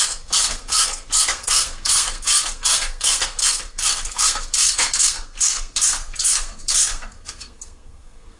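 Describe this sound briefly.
Hand ratchet clicking as nuts are run down onto the bolts of a steel welding table frame. Scattered clicks come first.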